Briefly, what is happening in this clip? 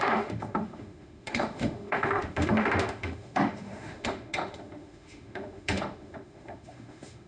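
Foosball game in play: irregular sharp knocks as the ball is struck by the plastic players and hits the table walls.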